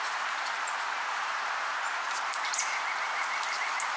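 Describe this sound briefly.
Steady rush of wind through pine trees.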